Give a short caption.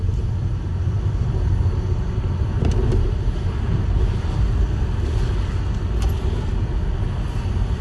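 Steady low rumble of a vehicle driving along a road.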